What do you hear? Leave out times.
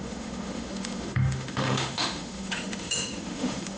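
Crock-Pot slow cooker's locking lid clips snapping open and its glass lid being handled: a handful of sharp clicks and knocks.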